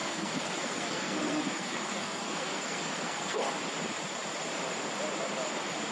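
Steady outdoor hiss like wind on the microphone, with a faint steady high-pitched tone throughout. A brief faint rising squeak comes about three and a half seconds in.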